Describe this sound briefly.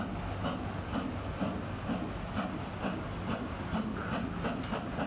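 LMS Princess Royal class four-cylinder steam locomotive 6201 Princess Elizabeth working a passenger train away from a standstill, its exhaust beating in a quick rhythm over the rumble of the train.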